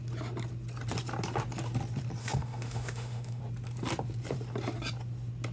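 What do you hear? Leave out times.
Hands working at a toy's plastic and cardboard packaging: irregular clicks, taps and light rustles.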